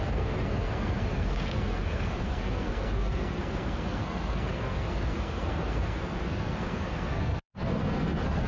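Steady rushing of falling water from Bridalveil Fall, an even roar that breaks off for a moment about seven and a half seconds in.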